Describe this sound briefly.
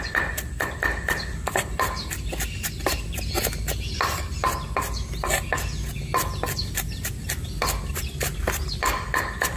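Broad-bladed kitchen knife mincing garlic on a thick wooden log chopping board.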